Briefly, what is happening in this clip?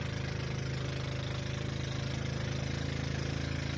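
Small racing boat's 15-horsepower gasoline engine running steadily at speed, with water rushing along the hull.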